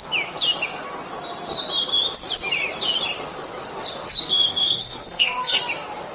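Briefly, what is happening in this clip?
Oriental magpie-robin singing: repeated phrases of clear whistled notes that leap up and down in pitch.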